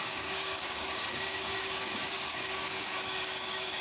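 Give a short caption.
Ryobi shop vac running steadily, a constant whine over a rush of air, as its hose nozzle sucks floodwater off a wet concrete floor.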